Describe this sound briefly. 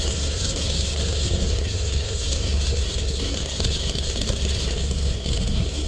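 Car driving along a town street, heard from inside the cabin: a steady low engine hum under constant tyre and road hiss.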